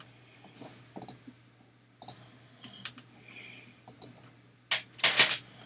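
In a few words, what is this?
computer clicks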